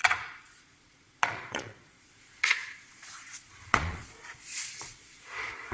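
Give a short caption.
Hard parts and packaging being handled and set down during unpacking: about six knocks and clatters.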